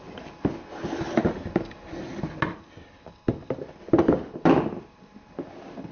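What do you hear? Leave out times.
A thick cardboard game board being handled and flipped over a game box.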